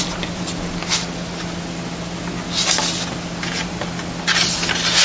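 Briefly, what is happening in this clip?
Cardboard CD sleeves being handled.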